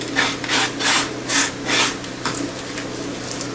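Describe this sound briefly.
Hands rubbing a dry spice rub into a raw pork joint on a wooden cutting board.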